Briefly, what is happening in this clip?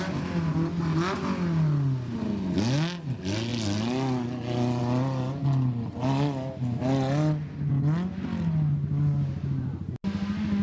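Racing car engine revving hard on a dirt track, its pitch repeatedly climbing and dropping as the driver accelerates and lifts off for the turns.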